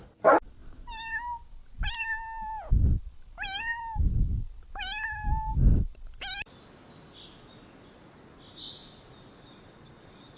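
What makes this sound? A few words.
animal cries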